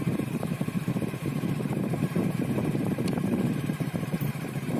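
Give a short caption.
Motorcycle engine running steadily at low speed.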